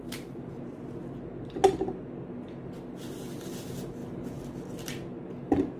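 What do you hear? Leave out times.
Knife cutting slices off a crisp green apple held in the hand: a string of short, crisp cuts at an irregular pace, with a few louder sharp knocks along the way.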